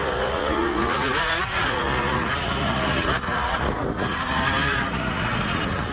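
2015 KTM 125 SX two-stroke dirt bike engine at speed, its pitch climbing and dropping back several times as the throttle is worked. Wind rumble on the helmet microphone runs underneath.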